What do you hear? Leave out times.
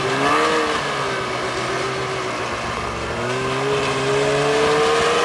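Snowmobile engines running and revving as the sleds ride around, the engine pitch rising and falling with the throttle.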